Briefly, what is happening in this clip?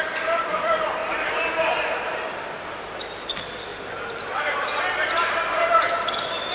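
Basketball game sound in an arena.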